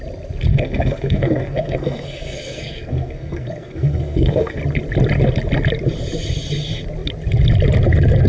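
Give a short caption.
Scuba regulator breathing underwater.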